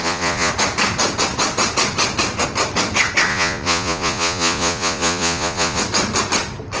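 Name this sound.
aerosol spray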